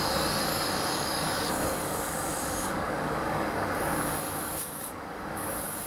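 Spindle gouge cutting a spinning wooden spindle on an HME Union Student wood lathe: a steady rushing hiss of the cut over the running lathe, shifting in tone as the tool moves and easing off a little about four and a half seconds in.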